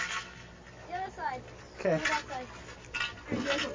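Light metallic clinks of aluminium sailboat spars, a boom being fitted to its mast, between short spoken words.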